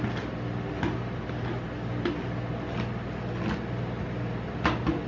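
Metal spatulas tapping and scraping on an ice cream roll cold plate as they score the frozen sheet into strips: a few sharp taps, then a quicker run of taps about four and a half seconds in, over a steady low hum.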